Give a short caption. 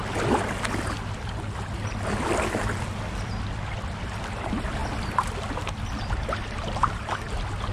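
River current splashing and gurgling around a kayak's hull as it runs through a riffle, with many small splashes over a steady low rumble.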